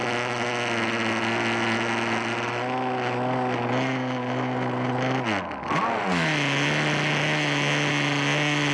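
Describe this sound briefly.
Arrow Shark RC boat's motor running, heard close up from a camera mounted on its deck.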